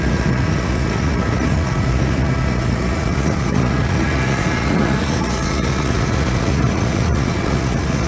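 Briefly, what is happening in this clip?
Yamaha XJ6's inline-four engine running at a steady high speed of about 200 km/h, its even note partly buried under heavy wind rush on the helmet-mounted microphone.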